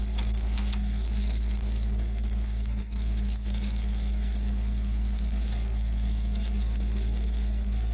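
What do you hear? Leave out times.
Shielded metal arc (stick) welding with an E7018 electrode: a steady crackling sizzle from the arc as it runs without a break along a steel pipe butt weld, over a steady low hum.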